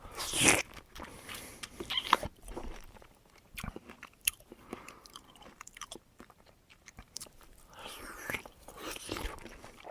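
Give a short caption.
Close-miked mouth sounds of a person eating by hand: irregular chewing and biting with small crunches and wet clicks.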